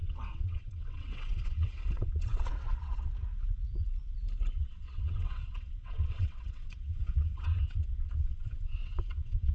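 Feet splashing and sloshing through shallow muddy water while wading, over a steady low rumble.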